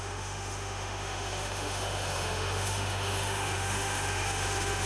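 Massey Ferguson 260 tractor's three-cylinder diesel engine running steadily under load as it pulls a tined cultivator through the soil, growing louder as it comes closer.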